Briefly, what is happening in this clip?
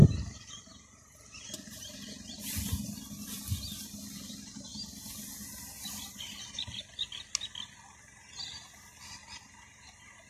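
Small birds chirping and calling in the background.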